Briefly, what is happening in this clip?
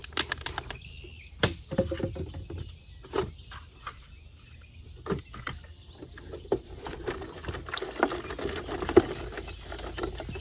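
Steady high insect chirring, with many scattered light clicks and knocks as fish are handled and rinsed with water from a plastic gallon jug on a metal tailgate.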